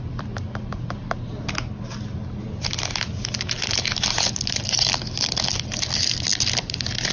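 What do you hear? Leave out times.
A foil trading-card pack of 2024 Bowman Baseball being torn open and crinkled by hand.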